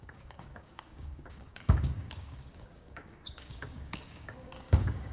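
Table tennis rally: the celluloid ball clicking off the bats and the table in quick exchanges, with two heavier thuds about one and a half and four and a half seconds in.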